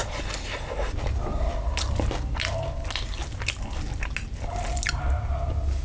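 Close-miked chewing of a mouthful of hand-eaten rice, with wet smacking clicks at irregular intervals.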